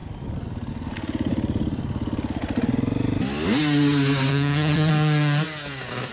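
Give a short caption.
Enduro dirt-bike engines revving hard under load on a steep, muddy climb. The pitch rises and falls in repeated bursts as the throttle is worked, with a duller, steadier engine sound in the first part.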